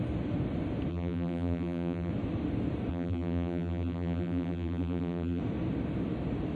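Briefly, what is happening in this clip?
Steady engine and airflow noise inside an airliner cabin, a constant low rumble with no changes.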